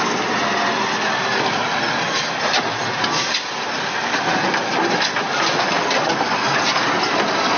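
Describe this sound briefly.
Side-loading garbage truck running, its automated arm lifting and emptying wheeled carts, with a steady mechanical din broken by many knocks and clatters from the arm and the carts.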